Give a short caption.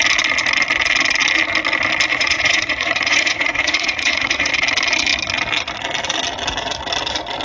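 Homemade magnetic stirrer's small electric motor running under its plastic cover, a steady whir.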